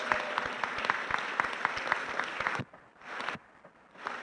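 Audience applause: a room full of people clapping, with many separate claps audible. The clapping cuts off abruptly about three seconds in, then starts up again near the end.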